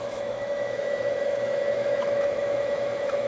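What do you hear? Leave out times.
Steady whir of a small fan with a constant hum, slowly growing louder.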